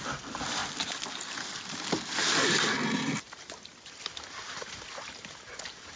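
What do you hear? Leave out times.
Camping gear and a life jacket being handled at the side of a canoe.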